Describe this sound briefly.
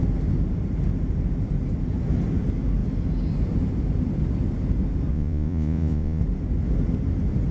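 Airbus A320 cabin noise during the climb after takeoff: the jet engines and rushing air heard from a window seat as a loud, steady low rumble.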